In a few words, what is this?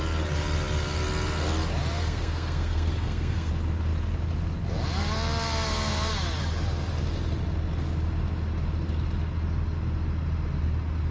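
chainsaw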